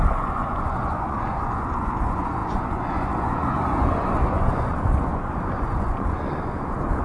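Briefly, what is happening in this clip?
Wind buffeting the microphone of a camera on a moving bicycle, a steady low rumble with road noise.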